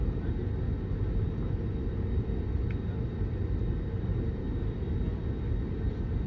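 Steady low rumble inside a jet airliner's cabin as it taxis slowly on the ground.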